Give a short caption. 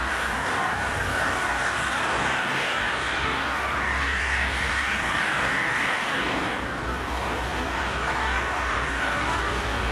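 Buses and heavy trucks driving past on a motorway: a steady low diesel engine hum with road and tyre noise.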